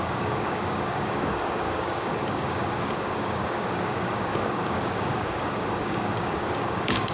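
A steady machine hum with a low drone runs throughout. Near the end come two sharp metallic clanks in quick succession, the first the louder, from a steel floor-conveyor chain being handled at a bench vise.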